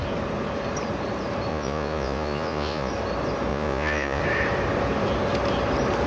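Outdoor course ambience: birds calling, short high chirps again and again, with two harsher calls about four and four and a half seconds in, over a steady background hiss.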